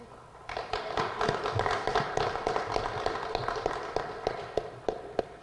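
Scattered, faint applause from a few people, each clap distinct. It starts about a second in and dies away near the end.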